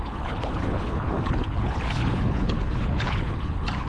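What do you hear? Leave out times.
Wind buffeting a deck-mounted microphone on a kayak, with the splash of paddle strokes and choppy water slapping the hull in irregular bursts.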